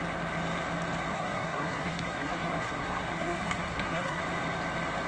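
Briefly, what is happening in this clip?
Fire truck's engine running steadily with a constant hum, as it would when driving the pump, with scattered faint crackles and pops from the burning house.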